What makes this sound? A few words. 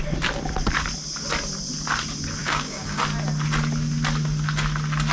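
footsteps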